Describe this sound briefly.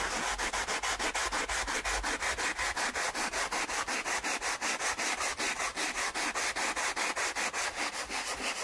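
Sanding sponge rubbed in quick, even back-and-forth strokes over dried filler on a model road surface, smoothing it down and laying the buried guide wire bare again.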